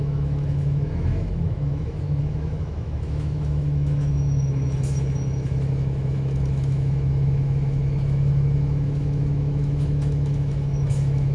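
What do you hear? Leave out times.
Bus engine running steadily as the bus drives, heard from on board.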